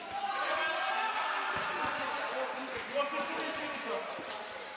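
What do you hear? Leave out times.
A football being kicked and bouncing on a hard indoor court in a large hall.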